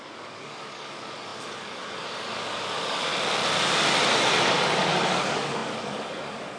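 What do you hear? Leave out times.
Fire engine driving past, without its siren.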